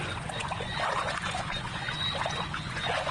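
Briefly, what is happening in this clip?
Shallow muddy water splashing and sloshing as hands grope through it and legs wade, in many irregular small splashes, over a steady low rumble.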